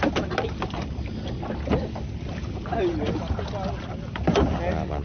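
Several sharp knocks, the loudest about four and a half seconds in, over people talking and a low steady rumble.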